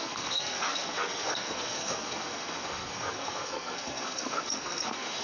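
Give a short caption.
Rustling and crackling of dry fallen leaves and twigs as a walker and several dogs move across a woodland floor, with a few sharper snaps. Thin, faint high-pitched dog whining comes through now and then.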